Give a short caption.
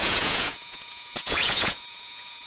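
Power saw cutting through a wooden board.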